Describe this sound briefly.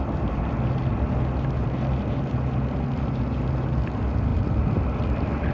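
A steady low rumble with a faint hum running through it.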